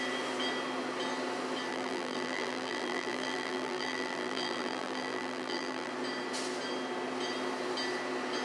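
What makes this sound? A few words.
diesel locomotive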